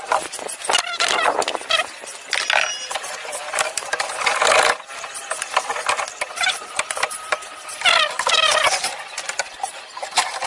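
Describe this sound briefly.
Thin sheet metal and tubing of a Haier chest freezer's inner liner and cooling coil clinking, scraping and rattling as they are cut and pried out with pliers, in a string of irregular sharp knocks. The liner is being stripped to replace a cooling coil that has corroded and leaks.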